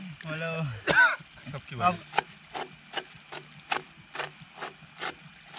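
A small knife slicing through an onion held in the hand: crisp, even cuts about two or three a second, starting about one and a half seconds in after a moment of voices and laughter.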